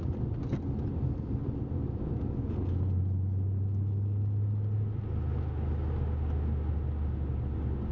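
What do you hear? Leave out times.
A car's engine and tyre noise heard from inside the cabin while driving.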